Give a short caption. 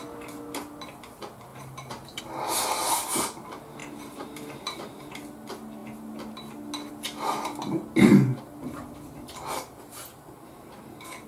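Chopsticks clicking and scraping against a bowl held up to the mouth while eating.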